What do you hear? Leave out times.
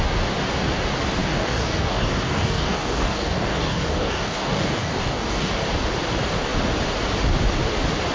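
A rocky mountain river rushing steadily, white water pouring and splashing over boulders.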